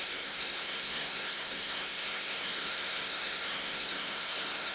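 Steady rushing hiss of the Neglinnaya river's water flowing through its underground collector tunnel.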